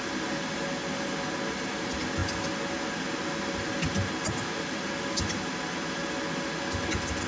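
A few scattered computer keyboard keystrokes, mostly in the second half, over a steady background hiss.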